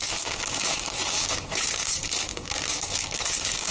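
Plastic wrapping crinkling and rustling as it is handled and unwrapped, a dense run of small crackles.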